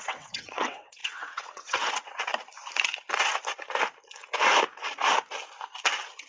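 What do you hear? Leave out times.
Frozen block ice being bitten and chewed, close to a lapel microphone.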